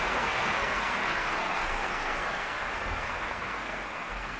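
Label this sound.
audience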